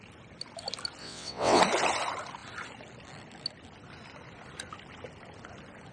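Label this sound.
fish splashing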